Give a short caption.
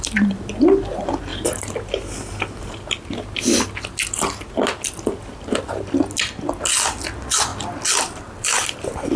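Close-miked eating of spicy seafood papaya salad: mouths biting and chewing.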